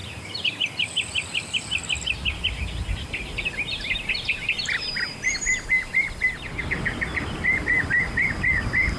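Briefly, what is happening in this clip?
Songbirds singing.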